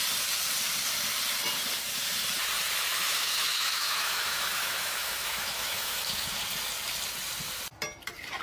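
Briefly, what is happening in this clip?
Cauliflower and potatoes sizzling loudly in hot oil in a steel kadai.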